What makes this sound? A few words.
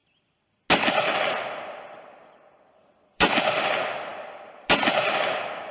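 rifle gunshot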